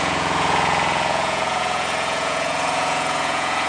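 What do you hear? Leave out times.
Yanmar 2TNV70 two-cylinder diesel running in a garden tractor.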